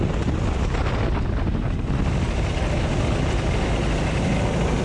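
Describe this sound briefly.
Racing kart engine heard from onboard at race pace, its pitch rising and falling as the kart accelerates and slows through the corners, with wind noise on the microphone.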